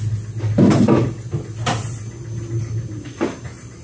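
A few light knocks and clatters of kitchen items being handled at a counter. The loudest come about a second in, with single ones near two seconds and past three seconds, over a faint low hum.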